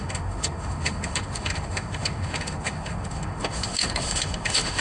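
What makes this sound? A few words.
hand tools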